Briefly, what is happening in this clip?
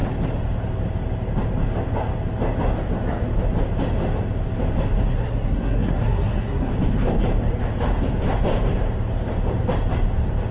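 KiHa 40 series diesel railcar running along the line: a steady low rumble of engine and wheels, with scattered clicks of the wheels over rail joints.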